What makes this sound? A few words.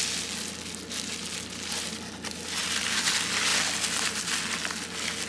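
bubble wrap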